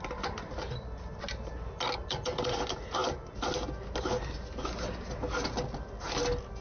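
Irregular clicks and knocks from hand-tool work on heavy service-entrance conductors.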